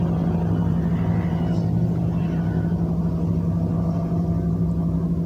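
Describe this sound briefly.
A steady low engine hum that does not change.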